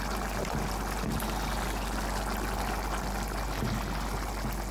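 A pot of bean porridge simmering with a steady bubbling hiss, with a few short thuds, about three, as chunks of yam are dropped into it.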